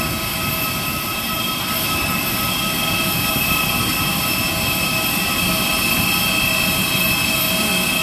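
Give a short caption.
Parked Airbus A320 airliner running with a steady whine: several steady high tones over a low rumble.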